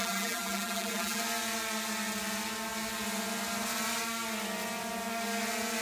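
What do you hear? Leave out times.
Ideafly Poseidon480 quadcopter's four propellers and motors hovering with a steady buzz, carrying a hanging load of water bottles. The pitch wavers slightly as the drone shifts position.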